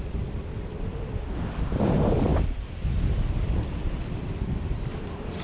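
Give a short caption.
Gusty wind buffeting the microphone, with choppy water moving along the rocks beneath.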